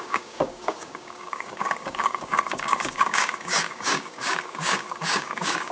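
Trigger spray bottle of Lime-A-Way cleaner squirting quickly over and over into a plastic tray to fill it, about two or three short hissing squirts a second. Before the run of squirts there are a few faint clicks of the nozzle and trigger.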